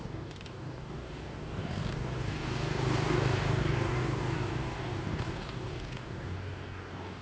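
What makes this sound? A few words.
moped engine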